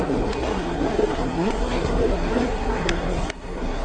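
Cabin noise inside a moving Flyer electric trolleybus: a steady low rumble with passengers' voices over it.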